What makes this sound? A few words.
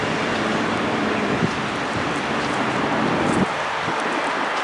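sparrow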